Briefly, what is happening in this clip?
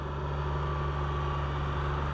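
Farm tractor's diesel engine running steadily under load as it pulls a heavily loaded trolley of earth.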